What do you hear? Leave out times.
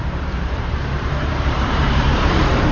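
Motorbike ride heard from the rider's seat: a steady low engine drone with road and wind rush.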